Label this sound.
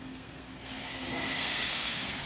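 steam locomotive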